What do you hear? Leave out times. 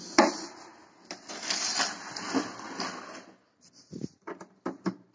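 Wire rabbit cage with a plastic base being handled: rattling, knocking and scraping.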